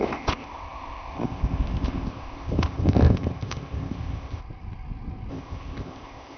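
Wind buffeting the microphone and road rumble from riding along an asphalt lane on a bicycle, a steady noisy rush. A few sharp clicks break in now and then.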